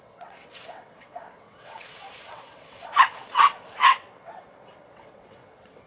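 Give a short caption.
A young podenco puppy yelping in rapid runs of short, high-pitched yips, several bouts with short pauses between, while hunting for a rabbit hidden in the brush.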